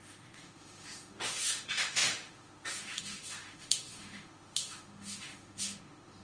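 Kitchen scissors snipping through slices of ham, a run of faint, crisp, irregular snips, with a short patch of rustling handling about one and a half seconds in.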